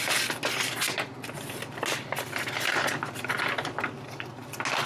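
Paper envelope being opened and a folded sheet of paper pulled out and unfolded: irregular crinkling and rustling with sharp little crackles.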